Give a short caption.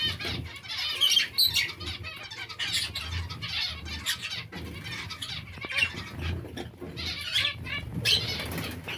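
Zebra finches and society finches bathing in a shallow dish of water: irregular bursts of splashing and fluttering wings, with the finches' chirps among them.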